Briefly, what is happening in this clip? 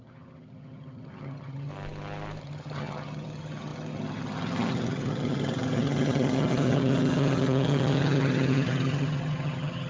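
Propeller airplane flying past.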